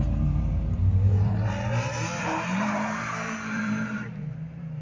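Car engine revving hard, its pitch rising and falling, as the car slides, with tyres squealing and skidding on the tarmac for about two seconds in the middle; the sound drops off near the end.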